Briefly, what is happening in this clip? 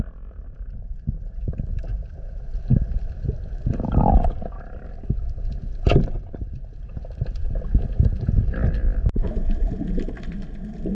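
Water gurgling and sloshing in an uneven run.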